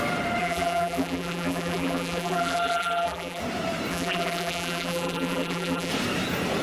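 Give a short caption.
A container freight train hauled by an electric locomotive rolling past at speed: a steady, loud rumble and clatter of the flat wagons' wheels on the rails.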